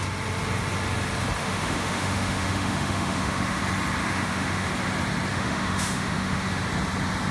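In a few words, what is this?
diesel engine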